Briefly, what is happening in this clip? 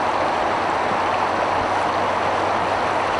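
Steady rush of river water running over a stony bed.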